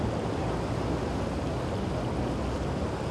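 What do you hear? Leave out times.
Steady rush of wind on the microphone and choppy inlet waves.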